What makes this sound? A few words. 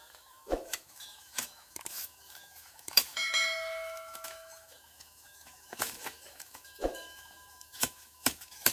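knocking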